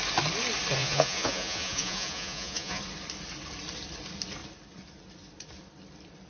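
Cut squid sizzling as it goes into hot oil in a rice cooker's inner pot, stirred with wooden chopsticks that click against the pot. The sizzle dies down about four and a half seconds in.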